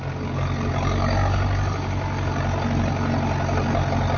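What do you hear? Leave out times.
Zetor Super 50 tractor's diesel engine running steadily as the tractor drives toward the microphone, growing louder as it nears.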